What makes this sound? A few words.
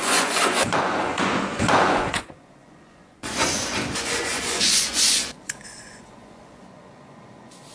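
sanding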